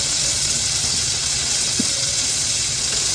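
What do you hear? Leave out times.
Butter melting and sizzling in a hot frying pan, a steady hiss, with a few sharp knocks.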